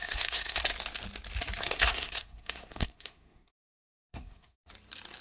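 Trading cards and a foil pack wrapper being handled by hand: dense crinkling and rustling for about three and a half seconds, a brief pause, then crinkling again near the end as a foil pack starts to be opened.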